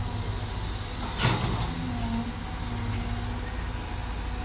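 Cat hydraulic excavator's diesel engine running steadily under load as it digs, with one short, sharp, loud noise about one and a half seconds in.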